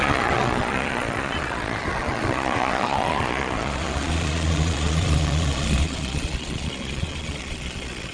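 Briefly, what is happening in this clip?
Street traffic: cars driving past.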